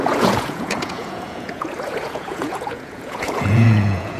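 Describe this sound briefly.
A person wading through a shallow, rocky river in sandals: water rushes steadily around the legs, with irregular sloshing splashes as the feet move through the current.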